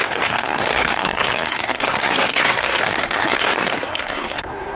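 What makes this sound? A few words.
plastic packet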